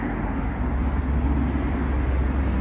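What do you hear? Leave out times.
A Cologne Stadtbahn light-rail tram pulls in alongside the platform.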